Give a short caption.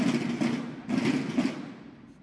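A school drum corps (banda de guerra) beating marching drums for the flag's farewell: a run of heavy drum strikes in an uneven march rhythm, each ringing out and fading before the next.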